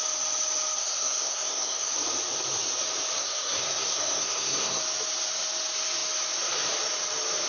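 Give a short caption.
Canister vacuum cleaner running with a steady whine.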